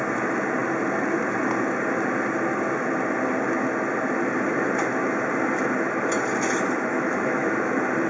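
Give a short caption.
Steady rushing noise of a stir-fry cooking in a wok on the stove.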